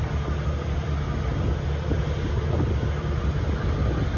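Tour boat under way on open sea: a steady low rumble from the engine and hull, mixed with wind buffeting the microphone and water rushing in the wake.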